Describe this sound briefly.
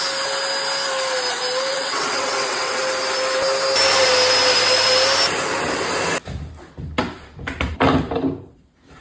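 Clicks and knocks from a tape measure and cabinet panels being handled on a workbench.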